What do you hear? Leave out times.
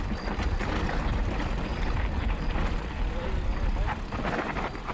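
Wind buffeting the microphone over the tyres of a Schwinn Boundary hardtail mountain bike rolling down a dirt singletrack.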